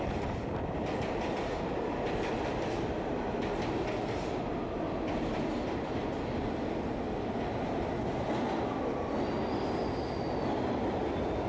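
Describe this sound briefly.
R62 subway train pulling into an underground station: a loud, steady rumble of steel wheels on rail.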